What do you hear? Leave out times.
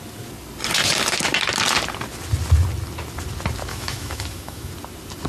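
A bag of cake flour crinkling in short crackly bursts as it is handled and tipped to pour flour into a wooden bowl.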